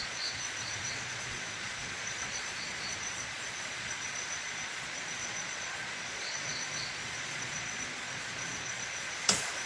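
Insects chirping steadily in a rural background, in short repeated pulse groups, with two sharp knocks about a second apart near the end, the second a heavier thump.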